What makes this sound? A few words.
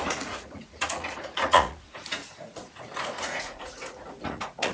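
door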